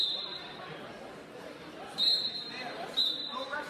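Referee's whistle blown three times: a short blast right at the start, a longer one about two seconds in, and a short one a second later, with voices in the gym behind.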